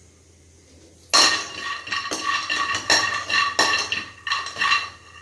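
A spoon stirring raw peanuts around a dry aluminium kadhai: a series of scraping, clinking strokes with the pan ringing, starting about a second in, the first stroke the loudest.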